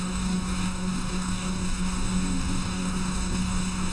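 Steady electrical mains hum at one low pitch, with an even hiss underneath, in the recording.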